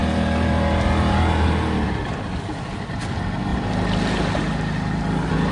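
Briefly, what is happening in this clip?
Outboard motor driving an open wooden boat at speed, with water rushing past the hull.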